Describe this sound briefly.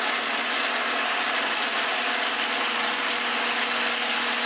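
Genie Professional automatic garage door opener running, its motor and drive moving a sectional garage door along its tracks with a steady mechanical hum.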